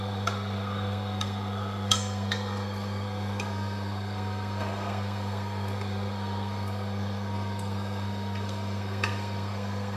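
Oscar DA1000 cold-press slow juicer running with a steady low hum as it presses a wet mash of ground Siamese cassia leaves. A spoon clinks against the glass jug and feed chute now and then, sharpest about one and a half seconds in.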